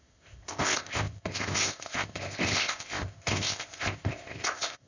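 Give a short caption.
Slime pressed and squished by hand against a hard surface, its trapped air bubbles popping in rapid crackly bursts, with short pauses between presses.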